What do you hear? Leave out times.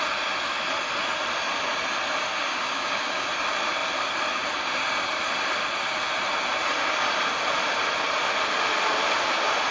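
Small hand-held gas-cartridge blowtorch burning steadily: a constant hissing rush of the flame as it heats a seized, rusted bolt to crack the rust free.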